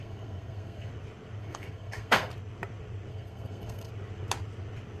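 A few sharp metallic clinks from a steel ladle knocking against an aluminium pressure cooker pot while stirring, the loudest about two seconds in, over a steady low hum.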